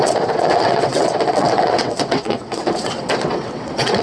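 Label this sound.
boat engine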